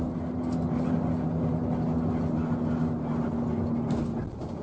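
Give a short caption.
Intercity bus's diesel engine heard from inside the cabin, running at highway speed as a steady drone under road noise.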